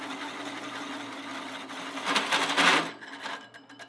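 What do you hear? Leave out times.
Shop power tools cutting or sanding aluminum, cut together in short takes.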